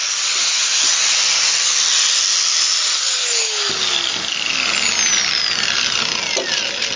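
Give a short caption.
Angle grinder with a brush wheel running steadily with a high whine as it scours rust off a drill press's iron base, the pitch dipping briefly under load.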